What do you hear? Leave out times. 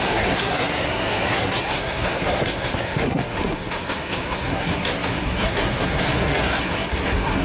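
Electric commuter trains passing.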